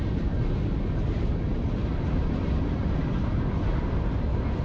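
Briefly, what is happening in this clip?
Open-top hopper cars of a CSX rock train rolling past close by: a steady, loud low rumble of steel wheels on the rails.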